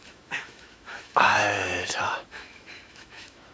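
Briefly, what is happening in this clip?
A man breathing hard and groaning with effort as he grips and hauls himself up a tree trunk.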